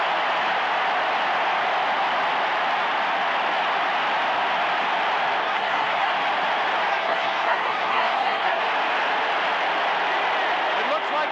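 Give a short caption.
Large stadium crowd cheering, a loud, steady wall of noise that does not let up.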